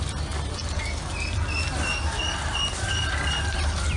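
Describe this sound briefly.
Ducklings peeping.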